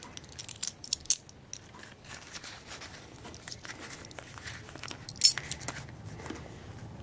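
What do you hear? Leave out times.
Hands handling small survival-kit items: irregular clicks and taps of small metal and plastic pieces and the crinkle of a card blister pack of button-cell batteries.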